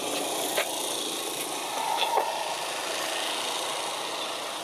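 Steady outdoor background noise with a few short, sharp clicks or snaps, the loudest a little past two seconds in.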